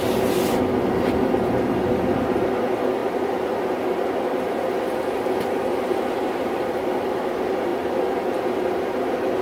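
Steady low background hum, with a brief hiss about half a second in.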